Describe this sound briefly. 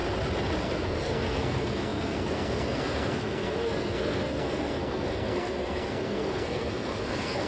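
Freight cars of a mixed manifest train rolling past close by: covered hoppers, tank cars and loaded lumber flatcars, their steel wheels running steadily over the rails.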